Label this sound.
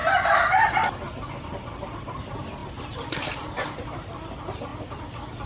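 chicken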